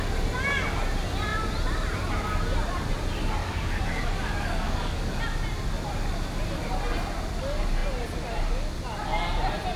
Diu Diu Dang Forest, Yilan City - Sitting on the Square
Sitting on the Square, Very hot weather, Many tourists
Sony PCM D50+ Soundman OKM II
Yilan City, Yilan County, Taiwan, 5 July 2014, 08:44